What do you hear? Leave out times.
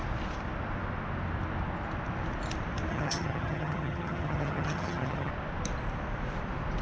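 Steady low rumbling noise on the microphone, with scattered light metallic clicks and clinks of a climber's rope-rescue hardware (carabiners, descent device) as he lowers a rescue dummy and handles his rigging.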